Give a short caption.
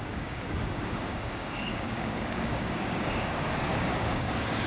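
MÁV class 117 (Bzmot) diesel railcar rolling in along the platform, with a steady rumble of engine and wheels on the rails.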